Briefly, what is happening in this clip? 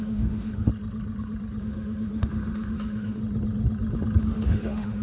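Evinrude outboard motor running at a steady trolling speed, a constant even drone, over an irregular low rumble of wind and water, with a few light clicks.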